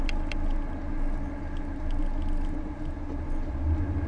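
Road and engine noise inside a moving car at highway speed: a steady low rumble with a faint hum, and two light clicks near the start.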